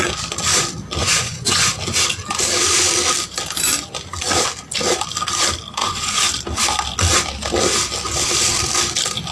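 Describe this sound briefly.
Close-miked chewing of crunchy roasted rice grains.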